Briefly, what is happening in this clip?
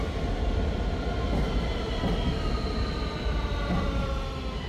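Electric passenger train running past a station platform: a heavy rumble of wheels on track, with whining tones that slowly fall in pitch as it moves away.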